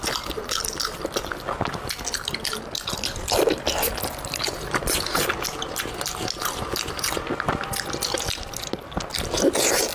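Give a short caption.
A person biting and chewing glazed braised pork trotter close to the microphone: a dense, continuous run of sharp mouth clicks and smacks.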